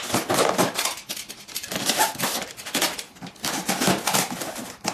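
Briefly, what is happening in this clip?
Plastic wrapping crinkling and tearing as parts are unwrapped, mixed with cardboard boxes being opened and small parts set down in a run of irregular knocks and clicks.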